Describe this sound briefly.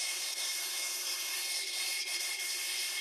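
Electric air-mattress inflator rigged as a vacuum pump, running steadily and drawing air through a filter flask, with a low hum and a thin high whine.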